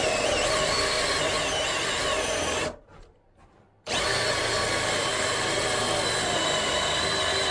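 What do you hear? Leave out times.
DeWalt cordless drill with a Forstner-style bit boring a mortise hole into a wooden beam, run in three bursts.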